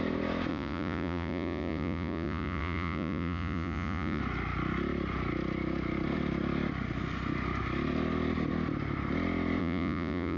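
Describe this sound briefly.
2006 Honda CRF450R's single-cylinder four-stroke engine running as the dirt bike is ridden, its pitch repeatedly rising and falling with throttle and gear changes.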